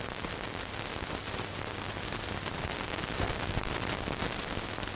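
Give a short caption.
Steady hiss and crackle of an old newsreel film soundtrack over a faint hum.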